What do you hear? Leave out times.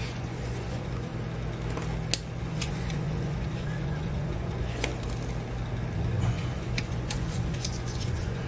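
A steady low hum with scattered clicks and light knocks as tools and a rubber bicycle inner tube are handled on a workbench.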